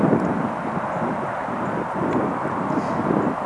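Steady outdoor ambient noise: a low, even rushing haze with no single clear source standing out.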